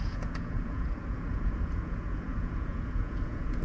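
Steady background noise, a low rumble with a hiss over it, with a couple of faint clicks near the start.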